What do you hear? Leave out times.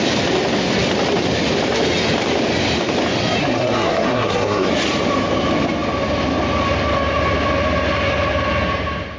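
Covered hopper cars of a freight train rolling past close by: a steady rumble with repeated wheel clicks over the rail joints.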